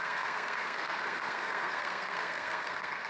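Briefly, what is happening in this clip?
Large crowd applauding steadily.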